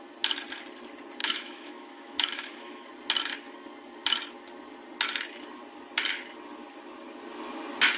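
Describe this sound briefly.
LEGO Great Ball Contraption step lifter running.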